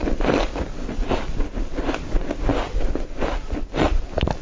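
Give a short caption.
Close-miked crunching and chewing of a mouthful of scraped freezer frost, with many short, irregular crunches one after another.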